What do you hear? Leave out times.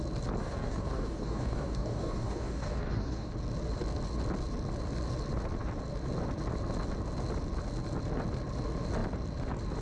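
Wind and road noise on the microphone of a camera moving at speed: a loud, steady rush, heaviest in the low end, with two faint steady whistling tones over it.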